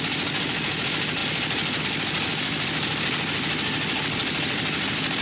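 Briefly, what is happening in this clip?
A 42-inch bandsaw mill running steadily as its blade saws lengthwise through a large teak log.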